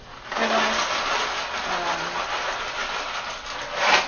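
Dry penne pasta poured out of its cardboard box, a steady rattling rush that starts about half a second in, swells near the end and stops abruptly.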